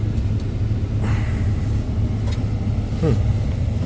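Cummins 6.7-litre straight-six turbo-diesel of a 2012 Ram 3500 idling, a steady low rumble heard inside the cab, with faint handling noises from the centre console.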